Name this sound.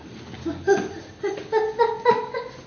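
child laughter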